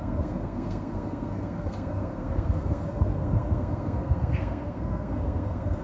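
Steady low rumble of background noise, with a few faint short clicks of a person chewing food with the mouth closed.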